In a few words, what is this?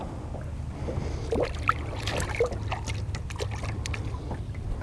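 water splash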